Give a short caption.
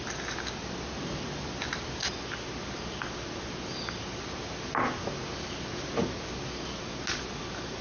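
Metal tweezers clicking and tapping as pistachio and cashew nuts are picked from a glass bowl and set into a silicone heart mould: scattered sharp clicks and soft taps.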